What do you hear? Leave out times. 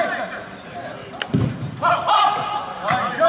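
Several men's voices shouting and calling out over one another during a football match, with a few sharp thuds between the calls.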